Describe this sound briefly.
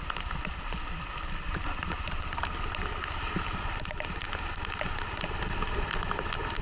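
Motorcycle riding in heavy rain, heard through a GoPro's protective case: a steady muffled rumble of wind and engine, with many raindrops tapping on the case.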